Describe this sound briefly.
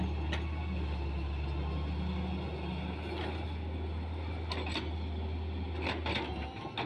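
Daewoo excavator's diesel engine running steadily as the machine swings, dumps and digs soil.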